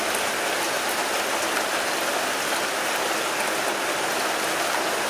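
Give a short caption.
Steady rain falling in an even hiss.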